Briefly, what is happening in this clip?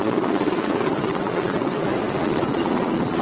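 Sikorsky H-60-series helicopter hovering low overhead, with a steady, even rotor and turbine noise.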